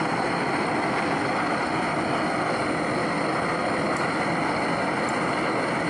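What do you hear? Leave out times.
Bernz-O-Matic JT539T swirl-flame propane torch burning at full heat into a small furnace: a loud, steady rushing of the flame that does not change.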